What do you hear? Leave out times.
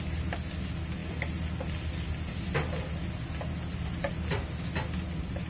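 Small restaurant kitchen sounds: a steady low hum, food sizzling, and scattered clinks and knocks of utensils and dishes. Faint voices come in now and then.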